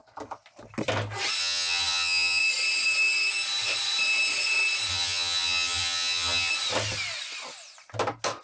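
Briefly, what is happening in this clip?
Plunge router routing bolt recesses into a kitchen worktop through a worktop jig.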